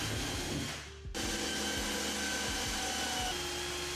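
Cordless drill running a larger bit to widen holes through a car's plastic trunk lid. It stops briefly about a second in, then runs steadily again with a whirring whine.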